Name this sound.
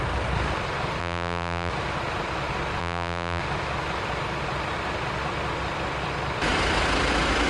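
truck engine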